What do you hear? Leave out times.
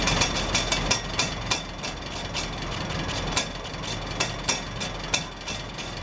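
Farmall Super H's four-cylinder engine idling steadily through a straight vertical exhaust stack, with a rapid, even beat of exhaust pulses. Irregular sharp taps sound over it as the hinged flapper rain cap on the stack lifts and drops on the pulses.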